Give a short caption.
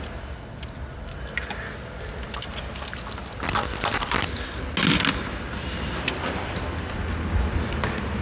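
Light metallic clicks and jingles of a metal hose clamp being handled and worked around a silicone intake hose.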